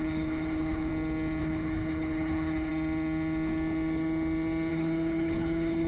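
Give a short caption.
Two-stroke Simson moped engine with an 85 cc BT Spezial cylinder and a Jackmotors expansion-chamber exhaust, accelerating hard through the gears.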